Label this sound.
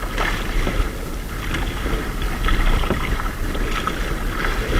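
kayak paddling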